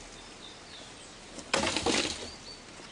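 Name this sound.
wood sticks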